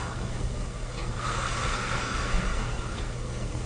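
A faint, slow inhale, a soft hiss that swells from about one and a half seconds in, over quiet room tone: a breath drawn in before starting a phrase on the piano.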